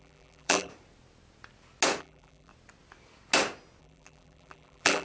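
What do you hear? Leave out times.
Hammer driving a center punch into a glowing-hot bar of 4140 steel on an anvil, deepening the center-punch mark.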